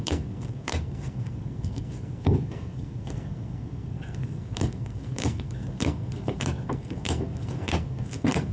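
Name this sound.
trading cards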